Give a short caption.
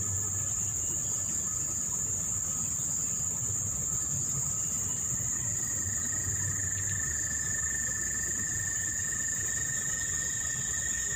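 Insects chirring in a steady, high-pitched drone.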